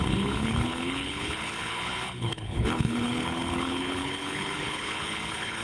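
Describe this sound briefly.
Porsche Cayman GT4's naturally aspirated 3.8-litre flat-six under hard acceleration, the engine note climbing in pitch through each gear and dropping back at each of several upshifts.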